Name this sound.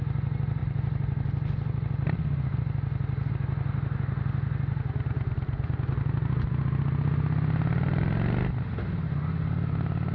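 motorcycle engine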